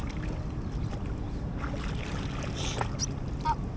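Steady low rumble of wind and water on open water, with a few faint clicks and two short chirps about three seconds in.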